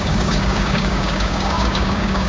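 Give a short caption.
Heavy rain falling steadily: a constant hiss with many individual drops ticking close by.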